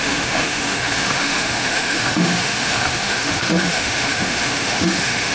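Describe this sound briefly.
Sliced red onions sautéing in butter in a small saucepan, giving a quiet, steady sizzle, with a few soft taps and scrapes of a silicone spatula stirring them.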